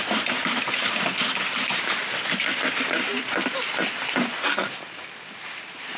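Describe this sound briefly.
A knife cutting through jar-roasted pork back ribs on a wooden cutting board, with metal tongs holding the rack: crackly cutting with a quick run of sharp clicks and taps.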